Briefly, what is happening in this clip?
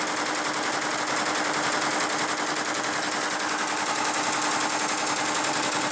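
Multi-needle embroidery machine running steadily as it stitches a red logo into a black shirt, its needle stroking in a fast continuous rattle over a steady hum.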